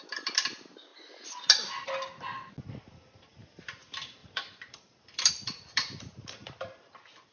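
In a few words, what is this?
small parts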